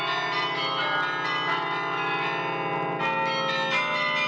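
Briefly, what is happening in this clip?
Carillon bells played from the baton keyboard: a quick, continuous stream of struck bell notes over long-ringing low bells.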